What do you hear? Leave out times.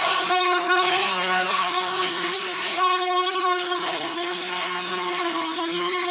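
Corded electric rotary lawn mower running with a steady motor whine that dips briefly in pitch several times as it bites into the grass.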